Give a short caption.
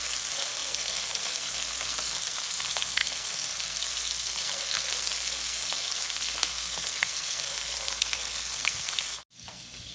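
Fish pieces frying in hot oil in a wok: a steady loud sizzle with many small crackles.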